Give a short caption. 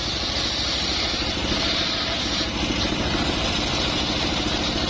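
Homemade engine-driven table circular saw running steadily, its large blade spinning and ripping gmelina logs lengthwise into beams and rafters.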